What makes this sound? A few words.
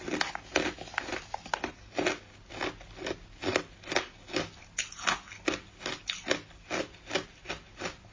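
ice chewing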